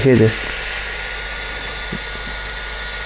Hatfield Street
Listen to this, while you are walking to somewhere nice.
United Kingdom, European Union, 16 May 2010